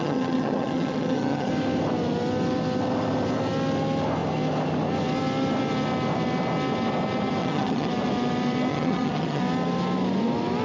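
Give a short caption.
Motorcycle engine running while riding, its revs rising and falling gently and never dropping to idle, over a steady rush of noise.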